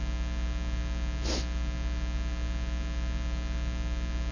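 Steady electrical mains hum from the microphone and sound system during a pause, with one short breath about one and a half seconds in.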